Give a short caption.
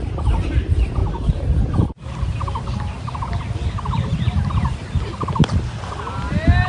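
Birds chattering in quick repeated bursts over a low wind rumble.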